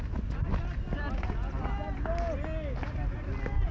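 Cricket players' voices calling out across the field in short shouted calls, heard over a steady low wind rumble on a helmet-mounted camera microphone, with footsteps.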